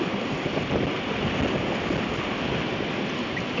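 Rushing whitewater of a shallow, rocky Class II rapid churning around an inflatable raft, a steady noise, with wind buffeting the microphone.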